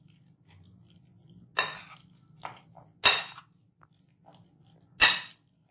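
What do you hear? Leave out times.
Metal spoon stirring wet raw minced beef in a glass bowl.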